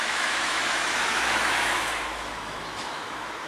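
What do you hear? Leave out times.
A road vehicle passing close by.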